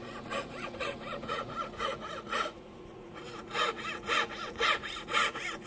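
Fine saw blade in a marquetry donkey's saw frame cutting by hand through a packet of veneer: quick, even rasping strokes about three a second, a short pause about two and a half seconds in, then the sawing resumes a little faster.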